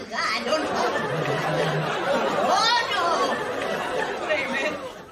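Speech: a man talking in a put-on weird voice over crowd chatter, fading almost to silence near the end.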